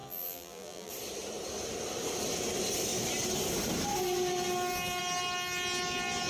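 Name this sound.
train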